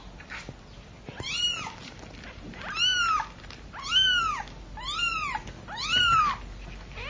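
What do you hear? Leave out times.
Kittens meowing.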